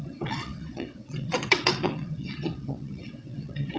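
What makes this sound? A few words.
wooden toy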